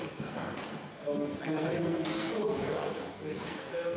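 Indistinct talk of people standing around in a room; no words come through clearly.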